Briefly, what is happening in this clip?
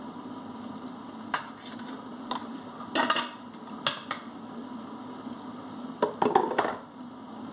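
Kitchen things handled on a stainless-steel counter: plastic containers and utensils set down and moved, making scattered clicks and knocks.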